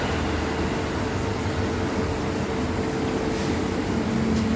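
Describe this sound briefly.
Minipan 10 kg spiral mixer, a 2200-watt single-phase machine, running on its first speed with dough in the bowl.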